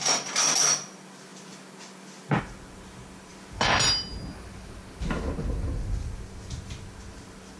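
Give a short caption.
Kitchen tap running into a sink while dishes are washed, with many sharp clinks and knocks of crockery and pans. The first part holds only scattered knocks.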